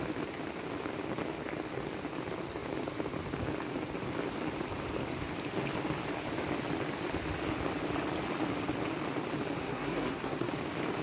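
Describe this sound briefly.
Steady rain falling on wet, flooded ground.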